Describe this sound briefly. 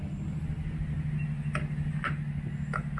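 Clicks and a knock of the hinge cover on a wine cooler's door being worked loose from its mounting tabs.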